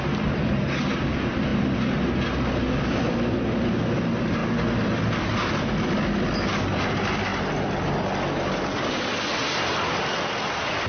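T-80BV main battle tanks driving past: the steady rushing run of their gas-turbine engines mixed with the rattling clatter of steel tracks. The sound changes abruptly near the end.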